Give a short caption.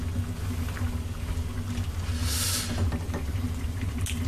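Steady low rumble and hum.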